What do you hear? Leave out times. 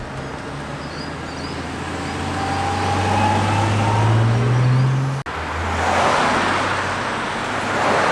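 Performance cars accelerating away one after another. First a Porsche 911 GT3 RS's flat-six climbs in pitch as it pulls away and rushes past.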